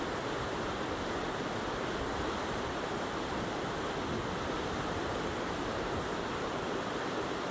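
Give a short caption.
Whitewater rapids on the Shoshone River rushing steadily, a pretty loud, even wash of water noise.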